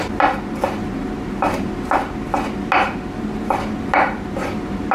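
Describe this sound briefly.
Kitchen knife slicing sausages on a wooden cutting board.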